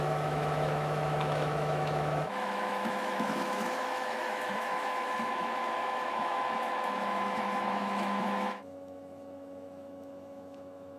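Cauliflower frying in a pan, a steady sizzle over a constant electrical hum, changing abruptly twice as the shots cut. It drops to a much quieter steady hum for the last few seconds.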